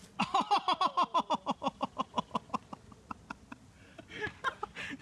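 A hockey puck hits a sheet of half-inch drywall with a single sharp crack, punching a hole through it. Just after, a louder rapid run of pitched, call-like notes, about eight a second and each dropping in pitch, slows and fades out over about three seconds.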